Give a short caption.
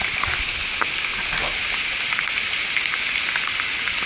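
Rain falling: a steady high hiss with scattered sharp drip ticks.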